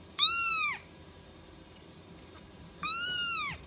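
Kitten meowing twice: two high-pitched calls, each rising then falling in pitch, about two and a half seconds apart.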